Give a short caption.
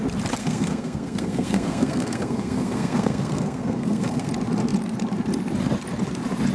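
Dog sled running over a packed snow trail: a steady scraping rumble from the runners, with frequent small knocks and rattles from the sled.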